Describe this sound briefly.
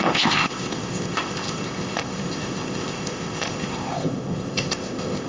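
Cooking utensils knocking and clattering against a nonstick frying pan of rice.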